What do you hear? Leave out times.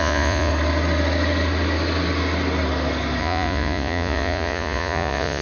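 Diesel engine of a six-wheeled trial truck working hard up a steep dirt climb, pouring black smoke under heavy load.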